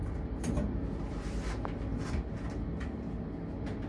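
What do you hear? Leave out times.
Passenger lift car travelling, heard from inside the cabin: a steady low rumble and hum.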